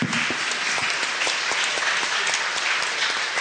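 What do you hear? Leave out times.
Audience applauding, many hands clapping at once in a dense, even patter.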